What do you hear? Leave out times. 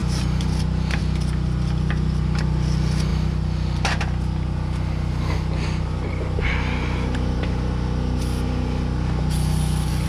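Hand wire brush scrubbing rust and brake dust off a truck's bare front wheel hub and steering knuckle: a continuous scratchy rubbing, over a steady low machine hum.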